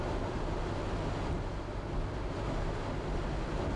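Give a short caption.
Steady rumble of a Jeep Grand Cherokee driving at road speed, heard from inside the cabin: low road and engine noise with no distinct events.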